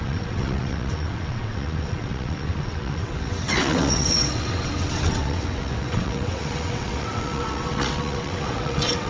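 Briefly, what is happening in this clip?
Container freight train rolling slowly past, mostly empty flat wagons: a steady rumble of wheels on rail.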